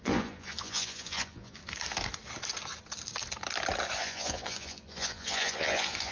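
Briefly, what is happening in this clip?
A kraft cardboard mailer being pulled open by hand, its paper and tape crinkling and tearing in irregular crackly spells.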